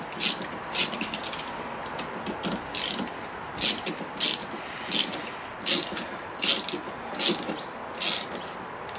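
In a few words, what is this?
ratchet wrench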